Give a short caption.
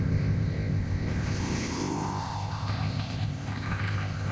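ATV engine running under throttle on a muddy trail, its pitch rising and falling several times as the rider gets on and off the gas.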